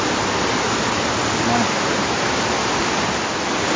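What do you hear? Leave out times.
Steady rushing noise of running water, even and unbroken.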